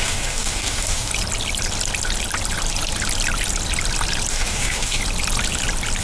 Percy Warner Park, Nashville, Tennessee, USA - Streamlet Percy Warner Park
Recording of streamlet in woods cascading down hillside
Tennessee, United States, 15 March 2022